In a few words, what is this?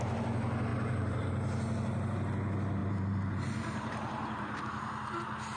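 car engine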